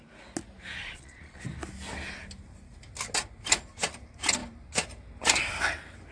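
Irregular metallic clicks and taps of hands working at the carburetor and its throttle linkage, about a dozen scattered sharp ticks.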